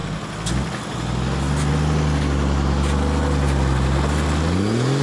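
Nissan Patrol's engine revved hard and held at a steady high pitch as the stuck SUV tries to pull out of deep slushy snow, then revving higher near the end before dropping off.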